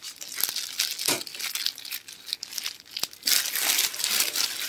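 Clear plastic bag around a packaged T-shirt crinkling as it is handled, with irregular crackles that grow louder and denser over the last second and a half.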